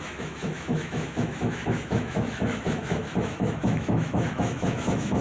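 Car body panel being sanded by hand: rhythmic back-and-forth rubbing strokes, about three a second, growing louder toward the end, over a steady high hiss.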